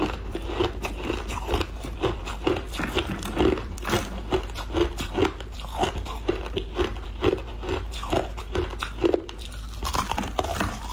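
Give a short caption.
Hard clear ice being bitten and crunched between the teeth, close to the microphone: a rapid, continuous run of crisp crunches with no break.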